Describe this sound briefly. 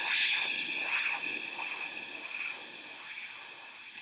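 A person blowing steadily through a bendy plastic drinking straw to keep a ping pong ball floating on the air jet. A short puff of breath comes first.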